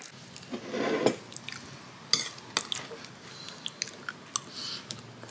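A person chewing a mouthful of soft rice mixed with fried egg and hot chocolate, with many small wet clicks and a short low hum about half a second in.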